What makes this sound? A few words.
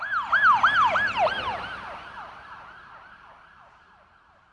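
siren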